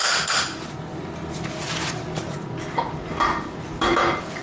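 Metal clinks and clanks of a long 12-point socket and breaker bar being fitted onto a cylinder head bolt of a Toyota 5S-FE engine: two sharp clinks right at the start, then more a little after two and a half seconds in and around three and a half seconds in.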